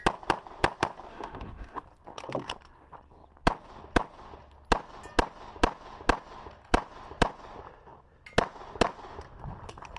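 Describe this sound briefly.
CZ 75 SP-01 9mm pistol fired rapidly through a stage, about two dozen sharp shots in quick pairs and short strings with brief breaks between them.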